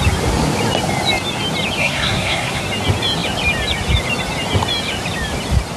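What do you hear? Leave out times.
Many small birds chirping and singing over a faint outdoor hiss, with a few sharp clicks.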